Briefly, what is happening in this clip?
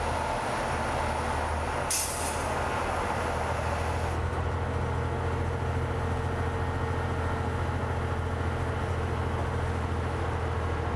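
Cabin drone of a 2004 New Flyer DE60LF hybrid articulated bus under way.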